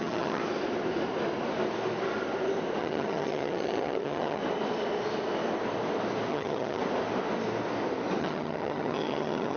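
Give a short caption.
R160 subway train pulling out of the station and running past on the platform track, a loud steady rumble of wheels on rail.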